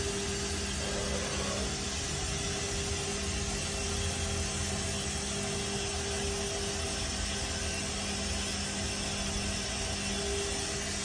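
Haas ST-30SSY CNC lathe running: a steady machine hum with two held tones, one lower and one higher, over an even hiss.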